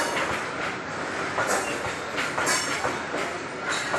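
Freight train of loaded open wagons rolling past, a steady rumble with repeated wheel clacks as the wagons cross the rail joints.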